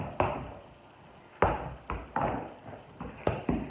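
A soccer ball being juggled: irregular thuds of the ball off a bare foot and on a wooden floor, each ringing briefly in the room, with a pause of about a second after the first two.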